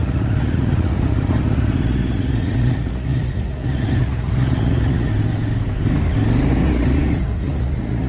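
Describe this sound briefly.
Off-road motorcycle engine running as the bike rides a dirt track, the revs rising and falling with the throttle, with a steady rush of wind and road noise over it.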